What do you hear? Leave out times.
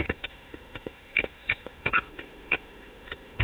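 Cat eating from a plate.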